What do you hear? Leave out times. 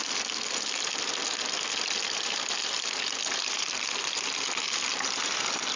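Sausages frying in a pan on a small gas canister stove: a steady sizzle with fine crackling over the hiss of the burner.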